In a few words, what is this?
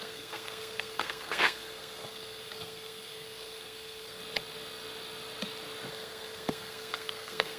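hum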